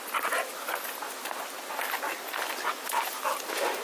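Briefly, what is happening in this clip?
Footsteps on a paved path mixed with short, irregular sounds from a dog passing close by, with scattered clicks throughout.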